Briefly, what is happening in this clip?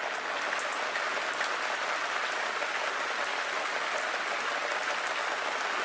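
Heavy rain pouring on a clay-tiled roof, a dense, even hiss.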